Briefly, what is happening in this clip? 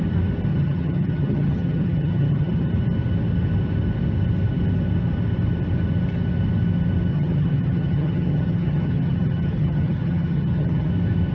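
Jet airliner cabin noise in flight: the turbofan engines and airflow make a steady, even roar with a low hum and faint high whining tones, heard from inside the cabin.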